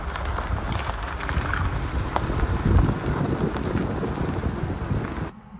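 Suzuki Jimny driving on a gravel track: tyres crunching over loose stones with scattered clicks of gravel, and wind buffeting the microphone. About five seconds in it cuts suddenly to a much quieter low, steady hum inside the cab.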